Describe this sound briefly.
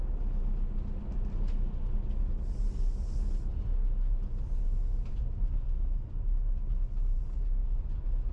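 A few clicks and knocks.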